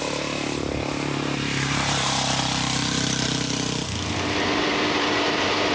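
Suzuki DR-Z400 trail bikes' single-cylinder four-stroke engines riding past on a dirt road, one passing close and loudest about two and a half seconds in. The note changes suddenly about halfway through, and a steady engine cruising note follows, heard from on board the bike.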